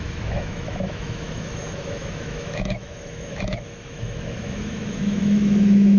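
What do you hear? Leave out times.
Delta Airbus A330-300's jet engines spooling up for takeoff.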